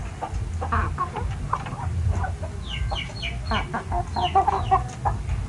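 Chickens clucking softly, with a quick run of short, high, falling chirps starting about two and a half seconds in, over a low rumble.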